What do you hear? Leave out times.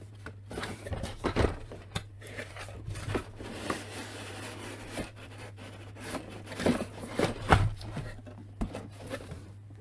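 Cardboard box packaging being handled: flaps, inserts and packing paper rustling and scraping, with scattered clicks and taps, over a steady low hum.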